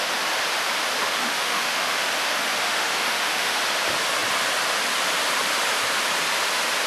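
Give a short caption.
Waterfall: water cascading over rock ledges, a steady loud rush.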